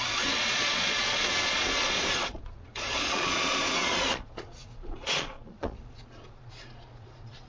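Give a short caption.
DeWalt cordless drill/driver running in short bursts, tightening the hose clamps.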